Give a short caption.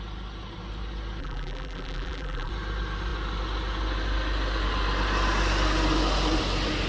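Old vehicles driving past one after another, their engines rumbling louder and softer as each goes by. Horns toot over them.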